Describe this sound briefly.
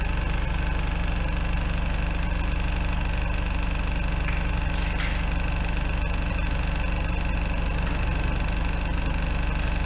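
Engine of a drain-jetting unit running steadily at a constant speed.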